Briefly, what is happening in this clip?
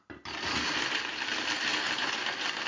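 Dominoes toppling in a chain reaction.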